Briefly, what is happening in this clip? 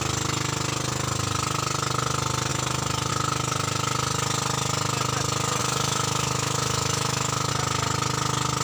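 A pumpboat's inboard engine running steadily at cruising speed, a loud, even, rapid chugging that holds throughout.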